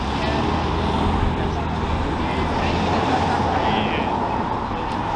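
Steady low outdoor rumble with a small crowd's voices murmuring.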